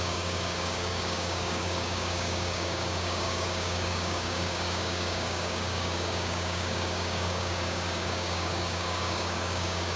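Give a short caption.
Handheld electric paint sprayer running steadily while spraying primer or paint onto wooden furniture: a continuous motor hum with a rush of air.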